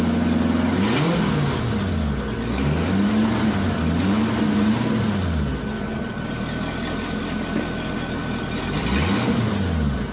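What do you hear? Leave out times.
Volvo Penta sterndrive boat engine idling steadily.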